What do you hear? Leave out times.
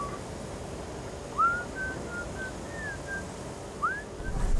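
A series of short whistled notes around the same pitch, a couple of them sliding sharply upward, over faint outdoor background noise.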